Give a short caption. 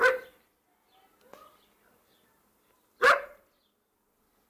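Pugs barking.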